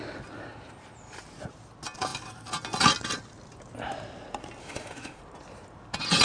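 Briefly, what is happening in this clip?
Metal shovel scooping hot campfire coals and tipping them onto the lid of a cast-iron camp oven. Scattered scrapes and clinks of coals against metal.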